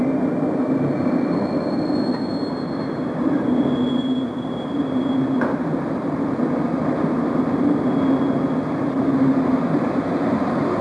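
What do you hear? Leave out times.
Electric locomotive-hauled trains running over station tracks: a steady rumble of wheels and rolling noise.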